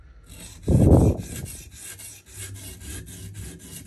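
A diamond sharpening stone on a TSPROF Kadet Pro guided sharpener rasping back and forth along a steel knife edge in quick, even strokes, about four a second. About a second in there is a brief loud low bump.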